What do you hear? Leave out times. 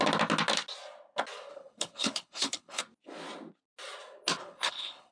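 Small magnetic balls clicking and snapping against each other as panels of them are folded and pressed together by hand.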